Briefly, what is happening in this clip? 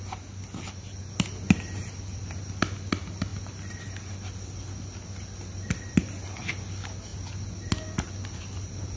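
Small plastic toy makeup compacts handled and set down on a table: scattered light clicks and taps, several in quick pairs, over a low steady hum.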